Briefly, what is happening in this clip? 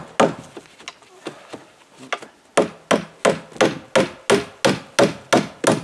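Claw hammers nailing wooden boards onto a wooden sled frame.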